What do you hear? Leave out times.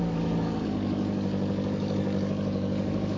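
Off-road 4x4 engines running and revving under load, the pitch rising and falling.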